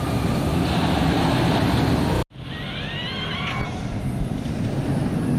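Steel floorless roller coaster (B&M) train running along its track with a steady rumbling roar. The sound drops out for an instant near the middle, then the roar returns with riders' high, wavering screams for about a second.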